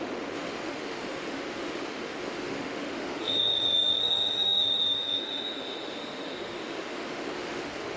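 A referee's long, steady whistle blast, starting about a third of the way in and held for about three and a half seconds before fading, the usual swimming signal for the next heat to step onto the starting blocks. It sounds over the steady hiss of the pool hall.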